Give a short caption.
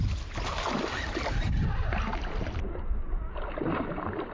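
Water splashing as a peacock bass strikes a surface lure and thrashes at the surface while hooked.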